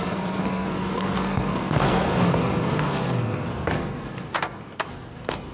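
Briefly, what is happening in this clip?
Fireworks popping and crackling, with a motorcycle engine running underneath.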